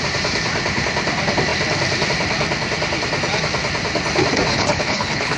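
An engine idling steadily with a low drone. A single sharp knock comes near the end.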